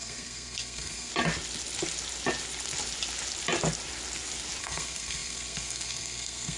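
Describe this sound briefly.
Head-on shrimp frying in butter and garlic in a nonstick pan, a steady sizzle, with a wooden spatula clicking and scraping against the pan at irregular moments as the shrimp are stirred and turned.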